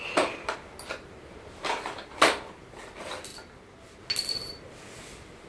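Light clicks and taps of colored pencils and their cardboard box being handled by a baby on a tile floor, irregular and scattered, the loudest about two seconds in. About four seconds in, a brief tap leaves a short, thin ring.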